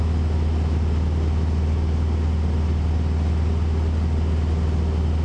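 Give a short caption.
Cessna 172RG Cutlass's piston engine and constant-speed propeller in cruise flight, heard inside the cabin as a steady low drone that does not change in pitch or level.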